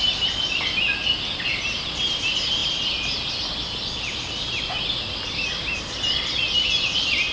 綠屋民宿, Nantou County - Early morning
Crowing sounds, Bird calls, at the Hostel, Frogs chirping
Zoom H2n XY+MS